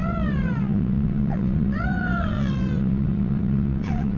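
Two drawn-out, meow-like cries, each rising then falling in pitch, with a short falling call near the end, over the steady low drone of an airliner cabin.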